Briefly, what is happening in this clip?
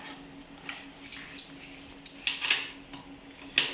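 Metal clicks and clinks of a folding multi-tool Allen key set turning a bolt with its number 5 hex key, the tool's folded blades knocking together.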